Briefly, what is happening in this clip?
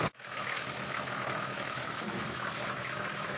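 Electric-motor-driven drum wood chipper running while chipping sawmill waste wood fed into its hopper: a steady machine hum over a continuous rushing noise.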